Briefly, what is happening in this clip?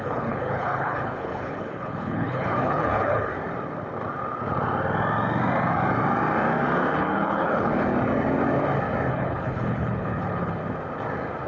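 KTM 890 Duke GP's parallel-twin engine heard from the saddle with wind noise.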